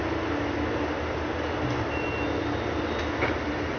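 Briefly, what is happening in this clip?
Engine of a rail-mounted tie crane running steadily with a constant hum. A few sharp knocks sound at scattered moments.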